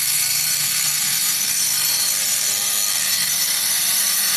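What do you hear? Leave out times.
Angle grinder with a diamond blade cutting through Hardie plank fiber-cement board: a steady high whine from the motor and blade, with a gritty grinding noise from the cut.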